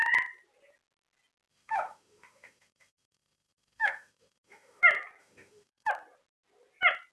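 Alexandrine parakeets calling in their cages: six short, pitched calls, the last four coming about once a second.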